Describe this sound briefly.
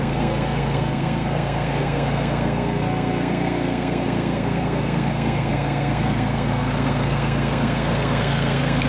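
Petrol cylinder lawn mower engine running steadily with a scarifier cassette fitted.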